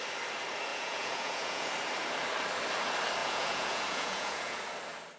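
Helibrás AS-350 B3 Esquilo helicopter running on the ground: its turboshaft engine and turning rotors make a steady rush with a faint whine, which fades out quickly near the end.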